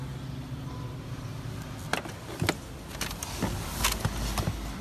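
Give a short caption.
A diagnostic interface head and its cables being handled and plugged in in a car's footwell: scattered clicks and knocks.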